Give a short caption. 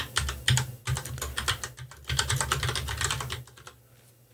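Typing on a computer keyboard.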